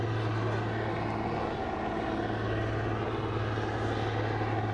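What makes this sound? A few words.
engine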